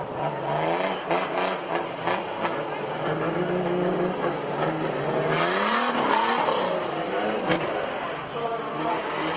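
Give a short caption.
Engines of several old banger-racing saloon cars running and revving, their pitch rising and falling again and again as they drive slowly at low speed.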